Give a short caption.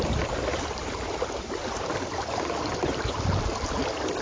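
Water washing along a small kayak's hull with wind on the microphone as the boat moves under an electric trolling motor.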